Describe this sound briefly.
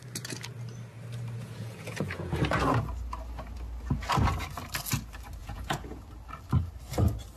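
Hard plastic clicks and knocks as an e-bike battery pack's casing is handled and pulled apart.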